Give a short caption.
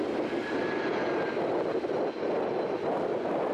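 Airliner engines running loud and steady: a broad rumble with faint whining tones above it.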